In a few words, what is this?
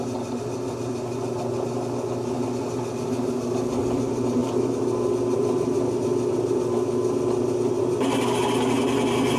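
drill press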